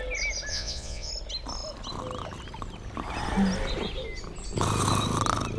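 Woodland birds chirping and twittering in short high calls. About five seconds in comes a long breathy snore from a sleeper.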